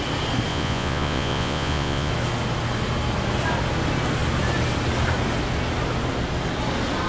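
City street ambience: a steady low rumble of traffic, with a thin high whine that fades out about halfway through.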